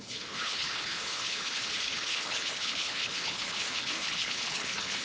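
Raw steak sizzling in hot oil on a Skottle plow-disc grill. The sizzle swells up about half a second in as the steak is laid down, then holds as a steady hiss.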